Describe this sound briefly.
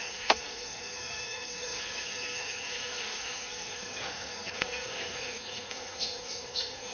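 Forest insects keep up a steady high drone.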